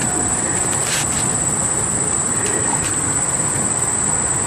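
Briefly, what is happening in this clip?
Steady high-pitched drone of insects calling in summer vegetation, unbroken throughout. A few short sharp sounds stand out over it now and then.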